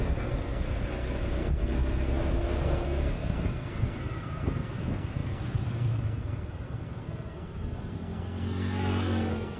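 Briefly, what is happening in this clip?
Honda Forza 350 scooter on the move: its single-cylinder engine running under a dense rush of riding wind on the microphone, the engine note swelling louder in several stretches.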